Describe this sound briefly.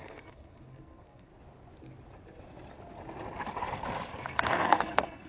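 A downhill mountain bike passes close by on a loose dirt and gravel trail.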